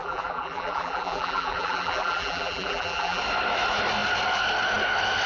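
A vehicle's high-pitched whine, several steady tones over a rumble, growing louder and rising slowly in pitch.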